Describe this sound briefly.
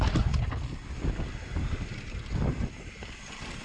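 Wind rushing over a GoPro action camera's microphone on a mountain bike running fast down a dirt trail, surging and easing in gusts, with the bike's tyres on dirt and frequent rattles and knocks over bumps.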